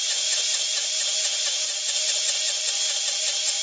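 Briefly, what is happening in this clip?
Table saw running steadily with a faint whine over a loud hiss, its blade cutting timber on a crosscut sled to clear out a half-lap joint.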